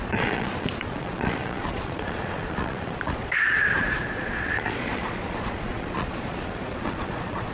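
Erasable colored pencil sketching on paper: faint scratchy strokes, a few short ones early and one longer stroke about three seconds in that ends in a small click.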